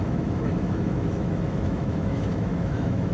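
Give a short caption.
Steady cabin noise of an Airbus A320-200 in flight, heard from a seat over the wing: a deep, even drone of the jet engines and rushing air, with faint steady hums from the engines.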